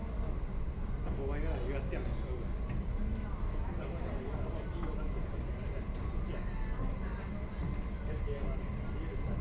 Sanmin Senior High School Station - walking out of the station
walking out of the station, Binaural recordings, Sony PCM D50 + Soundman OKM II
New Taipei City, Taiwan